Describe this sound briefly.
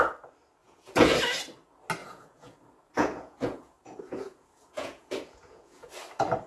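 Kitchen knife chopping mango on a wooden cutting board: irregular knocks of the blade striking the board.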